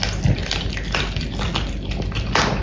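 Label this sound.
dog chewing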